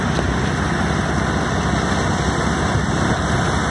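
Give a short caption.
Diesel engine of a Range Rover Velar running as the SUV drives slowly through mud on a waterlogged track.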